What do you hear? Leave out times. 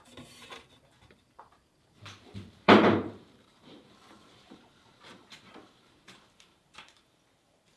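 Rustling, handling noises and light clicks.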